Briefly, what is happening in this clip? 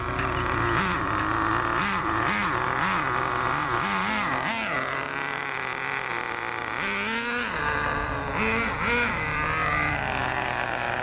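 Nitro RC monster truck's small glow-fuel two-stroke engine revving hard as it is driven, its high whine rising and falling in pitch again and again with the throttle.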